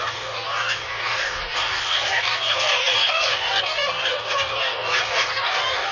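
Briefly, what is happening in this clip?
Nesting colony of black-legged kittiwakes calling: many birds' calls overlap in a dense, continuous chorus.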